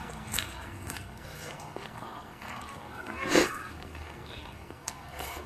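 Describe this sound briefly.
Close-up eating sounds: crunching and chewing of fried fish and fresh vegetables.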